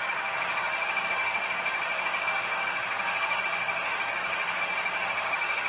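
Sound-decoder recording of a GE Tier 4 GEVO diesel prime mover, throttled back from notch 8 toward idle, with the air compressor running, played through the small speaker of a ScaleTrains CN ET44AC model fitted with a LokSound V4 decoder. The sound is steady, with a constant high whine.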